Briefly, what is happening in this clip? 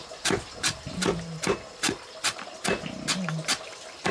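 Steady, rapid chopping.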